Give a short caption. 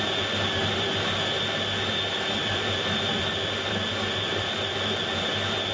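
Fein KBM 50 Auto magnetic core drill cutting a 50 mm hole in metal plate with an annular cutter under automatic feed. A steady high motor whine over cutting noise, unchanging throughout.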